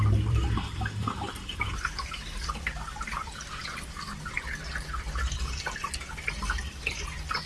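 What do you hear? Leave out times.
Water in a fish tub dripping and bubbling: a constant irregular patter of small drops or bubbles over a low rumble.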